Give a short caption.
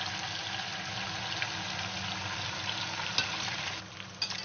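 Small deboned fish deep-frying in hot oil in a metal pot, sizzling and crackling.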